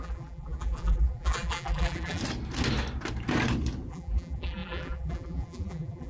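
Light, irregular clicks and knocks of plastic LEGO pieces as a small LEGO forklift is handled on the baseplates and its forks bump the pallet, about a dozen clicks with one of the louder knocks about three seconds in.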